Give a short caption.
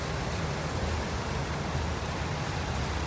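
Motorboat engine running while the boat moves along on calm water: a steady low rumble with an even wash of noise over it.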